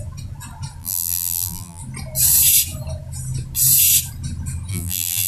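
Four short hisses of air as a chainsaw carburetor's check valve is tested by mouth, drawing air through it and blowing through it. The valve closes on suction and opens on blowing: it works correctly.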